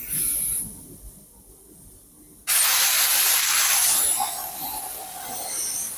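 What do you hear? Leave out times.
Hypertherm MaxPro200 plasma torch on a CNC plasma table, oxygen process at 130 amps, on 10 mm mild steel.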